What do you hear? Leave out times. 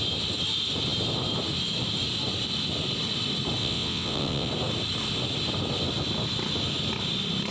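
Steady, loud traffic and engine noise heard from a moving vehicle in slow city traffic crowded with motorcycles and cars, with a constant high whine over a fluctuating low rumble.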